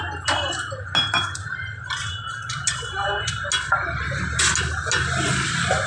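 Metal spoon clinking and scraping against a steel pot and a flat iron griddle while the filling for a frankie roll is scooped and spread: a handful of sharp metal clinks at uneven intervals.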